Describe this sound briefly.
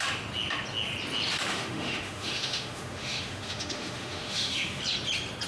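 Small birds chirping and twittering in quick trills over a steady low rumble.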